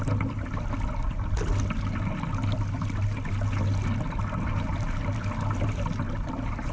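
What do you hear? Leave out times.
Water sounds of a kayak gliding down a small river.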